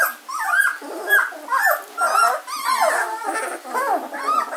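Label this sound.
puppy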